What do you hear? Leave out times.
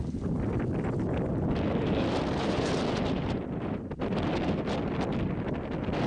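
Wind buffeting the microphone outdoors: a loud, uneven rumbling rush of noise with no steady engine or machine tone.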